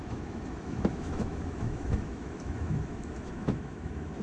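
Steady low rumble of wind and water around a small open boat, with several sharp knocks scattered through it.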